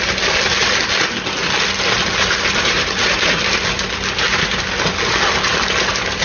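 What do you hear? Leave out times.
Plastic bag rustling and crinkling continuously as raw chicken thighs are shaken inside it to coat them in a seasoning mix.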